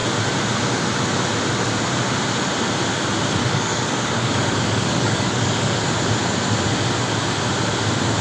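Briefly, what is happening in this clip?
Steady road and wind noise of a moving car heard from inside the cabin, an even rushing hiss that holds level throughout.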